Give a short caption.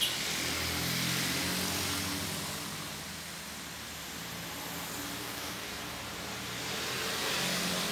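Passing road traffic.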